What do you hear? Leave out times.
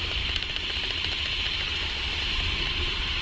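Wind rushing over the camera microphone during a descent under an open parachute canopy: a low buffeting rumble with a steady high hiss that drops away briefly a few times.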